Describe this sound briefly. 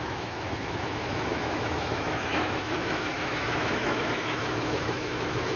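Isuzu Rocky six-cylinder diesel engine of a dump truck running steadily, powering the hydraulic pump that tips the dump bed to unload sugarcane.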